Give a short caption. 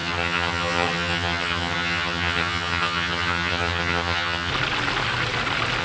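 Battered chicken pieces deep-frying in wire fry baskets in hot oil: a steady, dense sizzle and crackle of vigorously bubbling oil.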